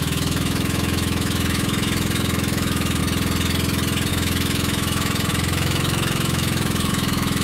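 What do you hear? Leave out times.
Engine of a motorised outrigger boat (bangka) running steadily while under way, loud and close.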